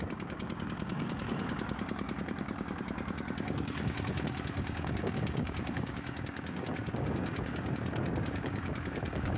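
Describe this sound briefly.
A fishing boat's engine running steadily under way: a loud, fast, even chugging beat.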